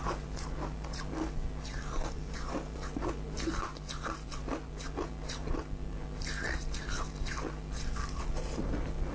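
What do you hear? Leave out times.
Mouth crunching and chewing frozen shaved ice coated in matcha and milk powder.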